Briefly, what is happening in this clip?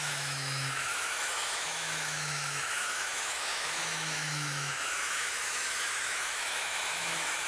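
Ingco AG710382 angle grinder with a 4-inch hook-and-loop sanding disc, running at full speed while sanding a puttied wooden board. It makes a steady high whine and rasp.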